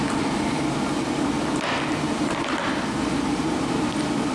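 Steady mechanical hum throughout, with a few light metallic clicks of a hairpin cotter pin being worked in and out of a go-kart's metal nose-fairing bracket: one sharp click nearly two seconds in and a quick cluster of three around two and a half seconds.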